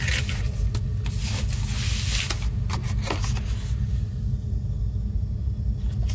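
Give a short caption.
Paper tickets being handled.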